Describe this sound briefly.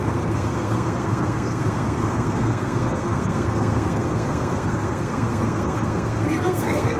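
Steady drone of airliner cabin noise in the galley, an even, unchanging roar.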